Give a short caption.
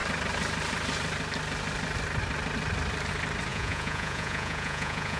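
Engine of an off-road 4x4 jeep running steadily at low revs as it crawls slowly down a bank.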